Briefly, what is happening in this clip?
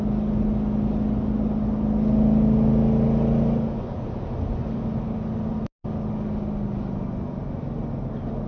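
Steady road and engine noise of a car cruising on a highway, heard from inside the cabin.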